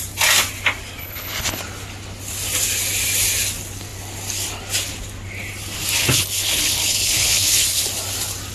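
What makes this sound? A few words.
hay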